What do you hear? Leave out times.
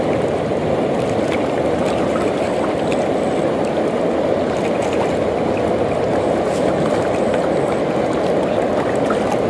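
Steady rushing of a wide, fast-flowing river.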